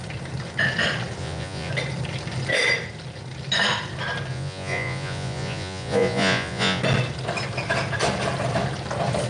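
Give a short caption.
Chicken thighs deep-frying in hot oil in a saucepan.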